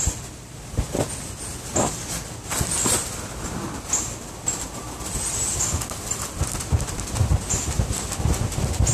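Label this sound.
bird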